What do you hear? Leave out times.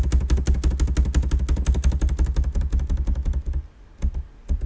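Computer keyboard typing.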